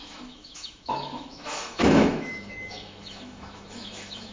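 Off-camera kitchen handling sounds: a few faint clicks and knocks, then one loud thunk about two seconds in, like a door being shut.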